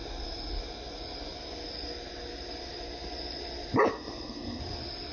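A dog's single short bark, about three and a half seconds in, over a faint steady high chirring of crickets.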